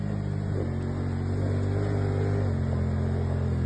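ATV engine running steadily under load as the quad climbs a rocky trail in low range, its pitch dipping slightly about two-thirds of the way in.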